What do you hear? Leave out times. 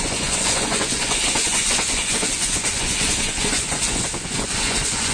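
Passenger train running at speed, heard from inside a carriage: steady, loud running noise of the wheels on the rails.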